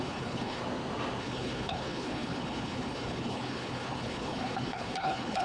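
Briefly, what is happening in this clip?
Metal spoon and fork clinking against a frying pan and a ceramic plate as sauce is spooned over plated chicken: short ringing taps in a few clusters, over a steady background hum.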